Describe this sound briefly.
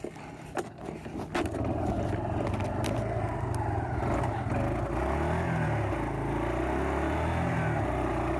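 Knocks and scrapes of the camera being handled.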